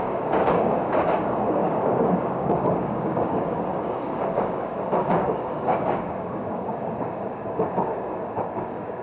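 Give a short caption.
Fukui Railway Fukubu Line tram running along the track, heard from on board.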